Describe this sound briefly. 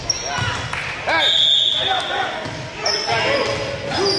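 A basketball being dribbled on a hardwood gym floor, with sneakers squeaking and players and spectators shouting, all echoing in a large gym.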